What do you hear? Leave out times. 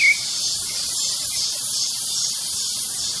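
Pale-breasted thrush singing short phrases of quick dipping whistled notes, in groups of one to four with pauses between.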